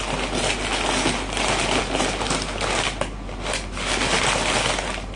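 Brown kraft packing paper crinkling and rustling as it is pulled out of a cardboard box, with a steady run of small crackles.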